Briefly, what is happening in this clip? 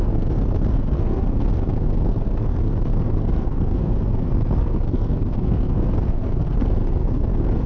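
Harley-Davidson Sport Glide's V-twin engine running steadily at highway cruising speed, mixed with wind rush on the handlebar-mounted camera's microphone.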